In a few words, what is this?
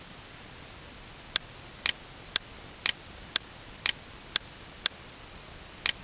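computer clicks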